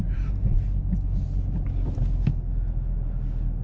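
Chevrolet Camaro ZL1 heard from inside the cabin while driving slowly, its engine and tyres making a steady low drone. There are a few faint ticks and one sharper click about two and a half seconds in.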